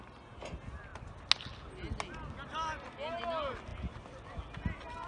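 One sharp crack of a baseball bat hitting a pitched ball, about a second in, followed by spectators shouting.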